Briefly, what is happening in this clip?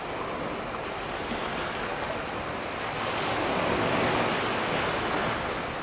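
Sea surf.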